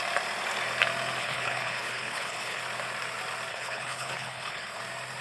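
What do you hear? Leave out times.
Ford Ranger Raptor pickup's engine running at low speed as the truck drives slowly past and away, a steady low hum over a steady hiss.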